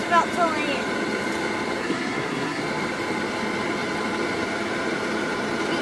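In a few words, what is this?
engine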